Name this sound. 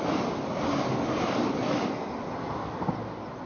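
train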